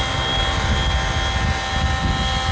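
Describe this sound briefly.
Radio-controlled scale model Sikorsky S-76 helicopter running, with a steady whine of several fixed tones over the rush of its spinning rotors, as it lifts off from the grass and hovers low.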